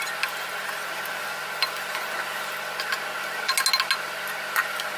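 Wooden spoon tapping and scraping against a cooking pot and a steel plate while curry is served: a few faint light clicks, with a quick run of taps a little before four seconds in and one more shortly after.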